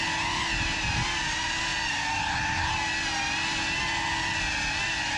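FPV quadcopter's electric motors and propellers whining, recorded from the GoPro on board. The pitch holds nearly steady with slight wavers, as the throttle is kept even.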